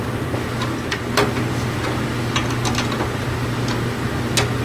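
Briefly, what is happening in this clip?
Scattered light metallic clicks and ticks, a dozen or so at uneven intervals, as a quarter-inch bracket key is fitted to and turned on a banjo's tension hook nuts while a new head is tightened. A faint steady hum runs underneath.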